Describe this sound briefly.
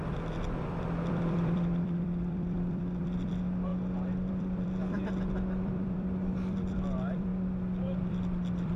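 Citroën DS3's 1.6-litre petrol four-cylinder engine, heard from inside the cabin, running hard at high revs under road and tyre noise.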